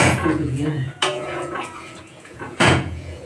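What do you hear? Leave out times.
Wooden spatula stirring a thin curry in a metal kadhai, knocking and scraping against the pan's sides and bottom: a dozen or so sharp knocks at uneven intervals, with softer scraping between them.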